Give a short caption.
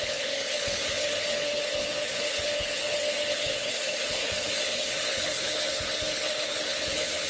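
Countertop blender motor running at steady speed, puréeing tomatoes, onion and garlic into a smooth liquid.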